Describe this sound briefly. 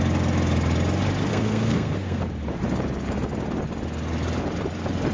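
Open dune buggy driving along a road.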